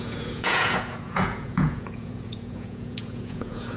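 Hands handling watches: a short rustle a little over half a second in, then two light clicks, as one wristwatch is put away and the next is picked up.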